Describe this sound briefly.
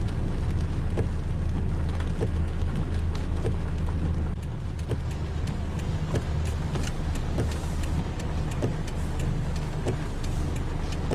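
Cabin noise of a car driving in heavy rain: a steady low rumble from engine and tyres on the wet road, with many raindrops ticking on the windscreen and body.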